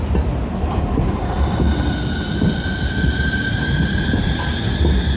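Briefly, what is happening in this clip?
Utsunomiya Light Rail HU300-series low-floor tram passing close by.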